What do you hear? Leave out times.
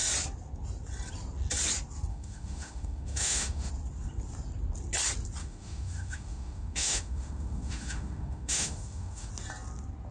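A shovel repeatedly scooping and turning native clay soil blended with soil amendments.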